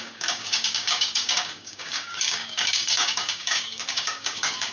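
Marbles rolling and clattering down a plastic marble run, a quick, irregular stream of small clicks and rattles on the plastic track.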